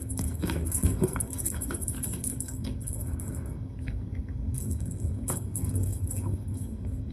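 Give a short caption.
A kitten's claws scratching and catching on a sisal-rope scratching post in short bursts, with light taps and soft thumps of its paws and body on the post base and rug.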